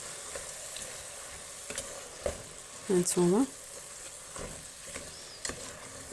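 Tripe and offal with carrots, onion and herbs sizzling in oil in an aluminium pot, the frying stage of the dish, stirred with a wooden spoon that knocks and scrapes against the pot a few times.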